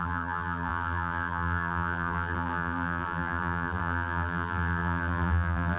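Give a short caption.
Ambulance sirens. First a London Ambulance Service Mercedes-Benz Sprinter's siren on a rapid warble over road noise.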